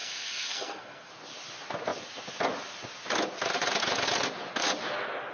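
Pneumatic rivet guns hammering on aluminium aircraft structure in several short rapid bursts, the densest cluster about three and a half to four and a half seconds in, echoing in a large hall.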